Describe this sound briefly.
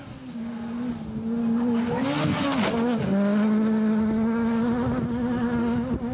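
Rally cars on a gravel stage passing at full throttle one after another, engines revving hard and stepping up and down in pitch through gear changes.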